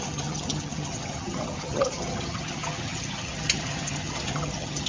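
Steady rain falling, with scattered sharp ticks of individual drops hitting close by.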